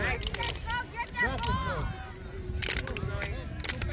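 Indistinct voices of players and spectators calling out across a soccer field, with wind rumbling on the microphone. Two sharp knocks come near the end.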